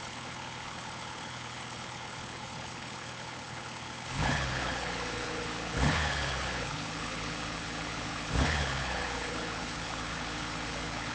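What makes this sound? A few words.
car engine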